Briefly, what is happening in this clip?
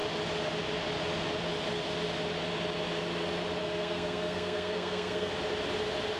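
Steady whine and drone of idling aircraft engines.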